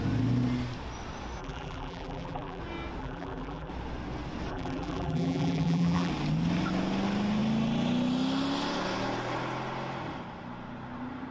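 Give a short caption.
Police motorcycles and patrol cars passing with steady engine and tyre noise.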